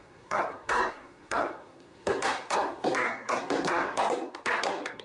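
Hand claps: three single claps about half a second apart, then a quicker run of claps at roughly five or six a second.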